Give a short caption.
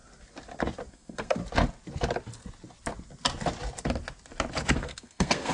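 Irregular knocks, taps and scraping of a plastic wheel well liner being handled and worked loose.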